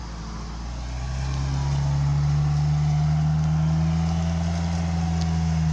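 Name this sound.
car engine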